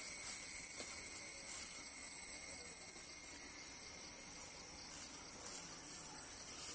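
Insects trilling: one steady, high-pitched buzz that runs on without a break and eases off a little near the end.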